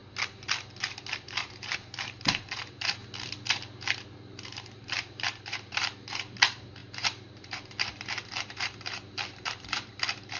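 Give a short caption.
Plastic clicking of a 2x2 Rubik's Cube's layers being turned fast by hand, in quick irregular runs of clicks.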